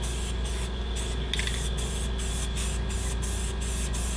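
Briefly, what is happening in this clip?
Aerosol spray can of Krylon red oxide primer hissing in short repeated passes.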